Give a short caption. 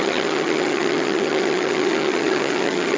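New York City subway train of R62A cars standing at the platform with its doors open, its air-conditioning and auxiliary equipment giving a steady hum with one steady mid-low tone.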